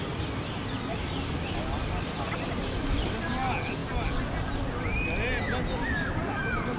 Wasser (Rhein), Wind, Sonne, gelöste Stimmung der Menschen, urbane Hintergründe (Zug, Auto, Glocken), Motorboot, Vögel.
Baden-Württemberg, Deutschland, 26 May 2022